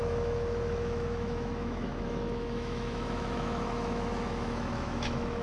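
Tractor engine idling steadily: a low rumble with a steady whine over it. A single short click comes near the end.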